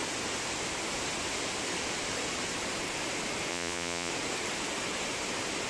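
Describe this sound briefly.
Small rocky forest stream cascading down over boulders in a little waterfall: a steady, even rush of water.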